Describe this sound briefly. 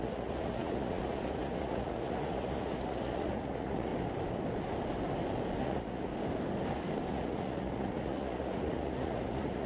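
Loud, steady rush of airflow buffeting the microphone of a camera mounted on a hang glider in flight. It is a dense, low-heavy wind noise with no breaks.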